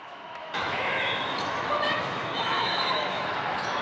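Echoing gymnasium noise at a volleyball match: many voices talking and calling, with balls bouncing and being hit. It cuts in abruptly under a second in, after a quieter start.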